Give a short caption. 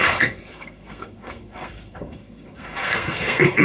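Metal measuring cup pressing and tapping a graham-cracker crumb crust down into a baking dish.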